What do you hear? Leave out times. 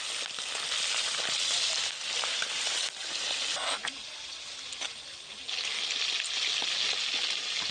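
Pieces of snakehead (shol) fish sizzling in hot oil in a metal wok, turned with a metal spatula.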